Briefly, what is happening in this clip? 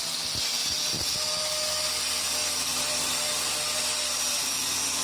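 Electric angle grinder running under load, its abrasive cutting disc grinding through a metal rod held in a vise: a steady, high-pitched whine over a harsh grinding hiss that continues throughout.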